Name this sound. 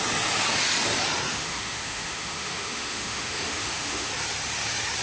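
pressure washer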